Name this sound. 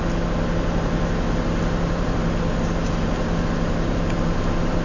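car engine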